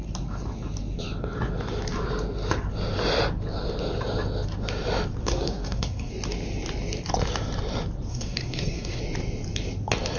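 Thin clear plastic protective wrap crinkling and crackling irregularly as fingers handle and peel it on a plastic action figure.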